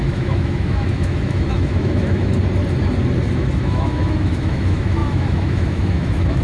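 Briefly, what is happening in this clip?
Boeing 787 cabin noise on the ground: a steady low hum of the jet engines and cabin air.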